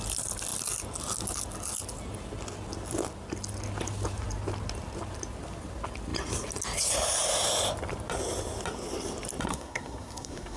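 Close-miked eating: biting into a puri and chewing it with wet mouth clicks and smacks, with a louder noisy burst about seven and a half seconds in.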